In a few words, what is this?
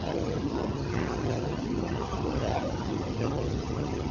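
spray nozzle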